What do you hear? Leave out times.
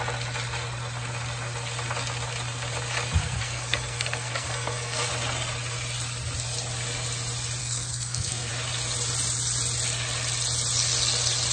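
Beef steak sizzling as it sears in melted butter in a frying pan, a steady frying crackle.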